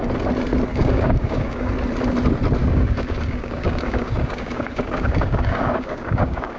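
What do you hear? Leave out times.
Mountain bike rolling over a rough dirt trail.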